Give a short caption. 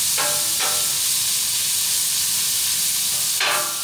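Bacon and chorizo sizzling steadily on a steel flat-top griddle.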